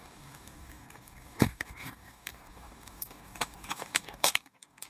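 Scattered light clicks and jingles of a dog's metal ID tags on its collar, with one sharp knock about one and a half seconds in.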